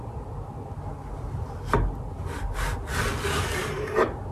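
Knife slicing a zucchini into thin slices on a wooden cutting board, faint, with the blade knocking on the board about two seconds in and again near the end after a stretch of soft cutting.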